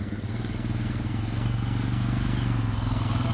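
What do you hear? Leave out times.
Off-road vehicle engine running while driving along a trail, steady with some slow rises in pitch.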